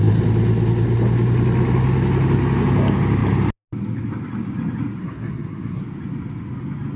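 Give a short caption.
Dump truck engine running as the truck drives along a dirt road.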